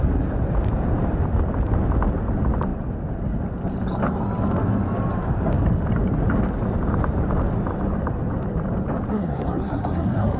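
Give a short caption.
Intamin hydraulic-launch roller coaster train running along its steel track at speed: a continuous rumble of the wheels, with wind rushing over the microphone.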